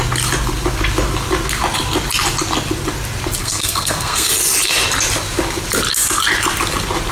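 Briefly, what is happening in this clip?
Wet squelching and dripping as a large piece of shellfish is pressed and swirled in a glass dish of chili oil, with scattered light clicks and clinks against the glass. A steady low hum runs underneath.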